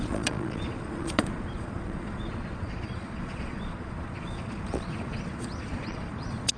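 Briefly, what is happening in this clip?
Steady outdoor hiss with birds chirping.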